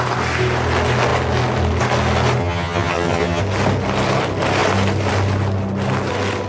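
Irregular rustling and crinkling handling noises that swell and fade every half second or so.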